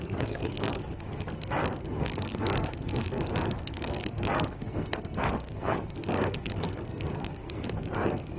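Bicycle rolling along a road: steady tyre noise, with wind rushing over the microphone in uneven gusts.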